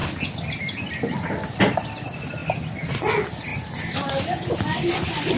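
Farmyard ambience: small birds chirping, with a quick run of high chirps near the start, faint voices, and a few soft knocks.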